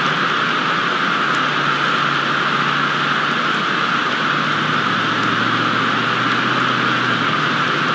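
Steady rain falling, a continuous even hiss, with a faint low hum underneath that stops near the end.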